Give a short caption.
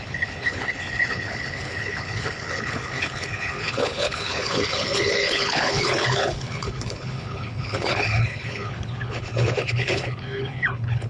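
MN99S RC Land Rover Defender crawler driving closer, its small 260-size motor and gears whining, with tyres crunching over dry leaves and gravel.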